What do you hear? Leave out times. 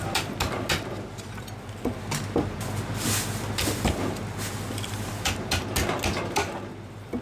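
Heavy Chinese cleaver chopping braised meat on the bone against a thick round wooden chopping block: irregular knocks, some in quick runs, over a steady low hum.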